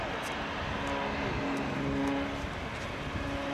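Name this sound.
airplane engine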